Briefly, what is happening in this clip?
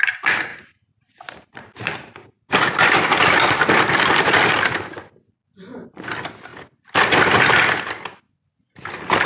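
Large plastic toy building blocks clattering against each other and a stiff plastic bag crinkling as a toddler rummages in it and tips it over. A few short clicks come first.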